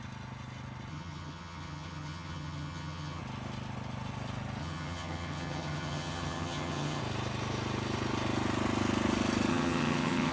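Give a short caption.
Small engine of a walk-behind snowblower running steadily.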